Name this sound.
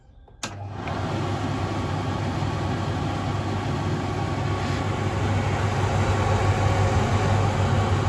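tumble dryer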